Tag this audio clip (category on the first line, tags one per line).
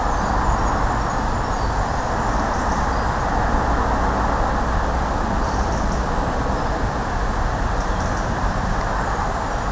Soundscapes > Nature
natural-soundscape
field-recording
meadow
nature
raspberry-pi
soundscape
alice-holt-forest
phenological-recording